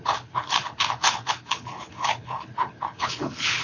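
White marker pen nib dabbing on mixed-media paper: a quick run of faint small taps, about five a second, then a short scratchy stroke near the end.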